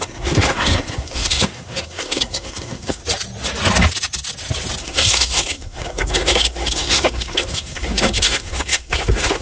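Cracked glass being chipped and pried out of a Jeep Grand Cherokee ZJ side-mirror housing with a screwdriver: irregular crackling, scraping and clicking of breaking glass against the housing.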